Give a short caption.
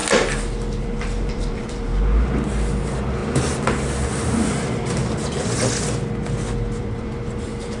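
Scraping and rubbing as a white foam packing box is worked open with a small blade.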